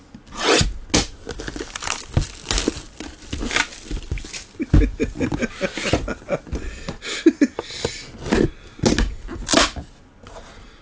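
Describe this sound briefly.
Cardboard case of trading-card boxes being cut and torn open by hand: a run of sharp rips and scrapes with crinkling, and knocks as the boxes are handled.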